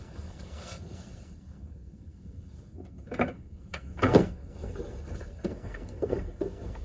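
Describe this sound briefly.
A capsule hotel's roll-down privacy blind being pulled down over the capsule's entrance.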